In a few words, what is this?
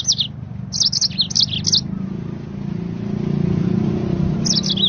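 canary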